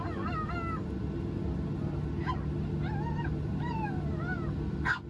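Steady low rumble of a Boeing 737-800 airliner cabin. About five short, high, wavering cries ride over it, each rising and falling in pitch, and the sound breaks off sharply for a moment near the end.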